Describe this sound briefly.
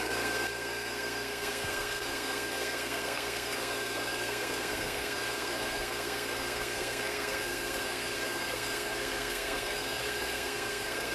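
Small DC-motor toy water pump switched on, spinning up to a steady high whine, with water trickling into a small tank.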